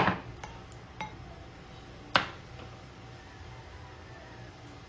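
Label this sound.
kitchenware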